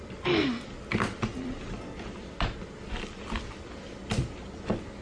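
Sticky homemade slime being stretched, pressed and kneaded by hand, giving irregular sharp wet clicks and squelching pops as it pulls off the fingers. The slime is still too sticky.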